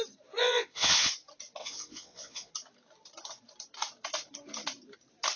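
A drawn-out shouted drill command, then a slightly ragged rifle volley from a firing party about half a second in. Many irregular metallic clicks follow as the riflemen work their rifle actions.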